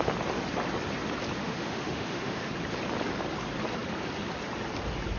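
Shallow creek water trickling steadily over stones and leaves, a constant watery hiss with small faint ticks.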